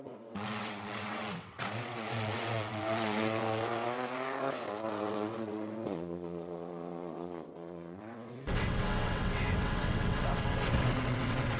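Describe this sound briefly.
Opel Corsa Rally4's turbocharged three-cylinder engine at full throttle as the rally car approaches and passes, rising in pitch through each gear and dropping at each shift.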